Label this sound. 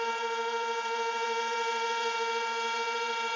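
tornado siren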